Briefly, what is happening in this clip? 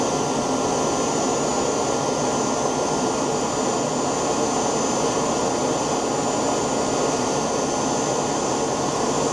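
3D-printed model gas turbine jet engine running steadily: a loud, even rushing with a steady high whine over it.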